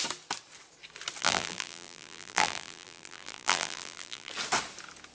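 Repeated sharp impacts, about one a second, each with a short scraping tail.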